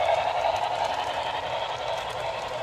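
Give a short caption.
HO-scale model passenger train rolling past close by: wheels running on the track and the locomotive's running sound.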